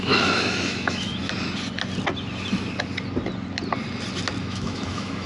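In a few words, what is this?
hand tools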